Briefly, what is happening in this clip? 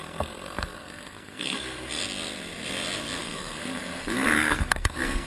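Honda CRF150R dirt bike's single-cylinder four-stroke engine accelerating through the gears, its pitch rising and dropping back with each shift, with several sharp knocks from the bike crossing rough ground.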